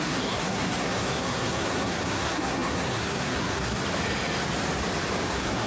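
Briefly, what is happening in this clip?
Mountain stream rushing, a steady even wash of water.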